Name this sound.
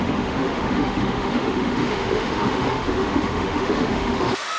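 rushing water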